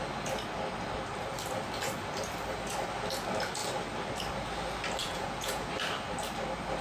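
Eating sounds: irregular wet clicks and squishes from chewing and from fingers working gravy-soaked food on metal plates, over a steady background hiss, with one sharper click about five and a half seconds in.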